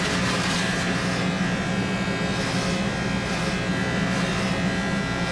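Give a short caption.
Remington electric hair clippers running with a steady buzz, with short rasping bursts as the blades cut through hair.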